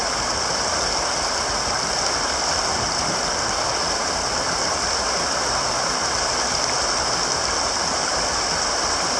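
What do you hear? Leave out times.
Steady rush of whitewater rapids, an even roar of fast water with no break or change.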